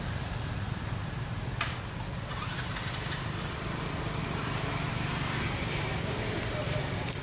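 Steady outdoor background hum, strongest low down, with a faint steady high tone over it. Two sharp clicks stand out, one about one and a half seconds in and one near the end.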